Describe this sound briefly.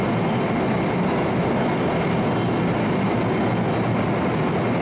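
Steady running noise of an E4 Series double-decker Shinkansen travelling at speed, heard inside its deck vestibule: a dense, even rumble with a faint steady high tone over it.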